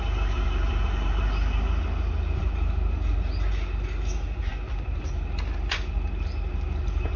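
A single sharp metallic click about five and a half seconds in from a Diana Mauser K98 spring-piston air rifle being cocked with its underlever, over a steady low background hum.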